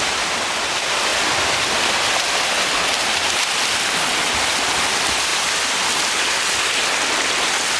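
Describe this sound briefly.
Steady rushing splash of freestyle swimmers kicking and stroking through pool water.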